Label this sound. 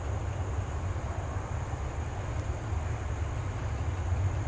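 diesel locomotive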